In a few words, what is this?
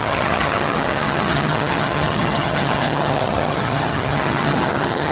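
sea waves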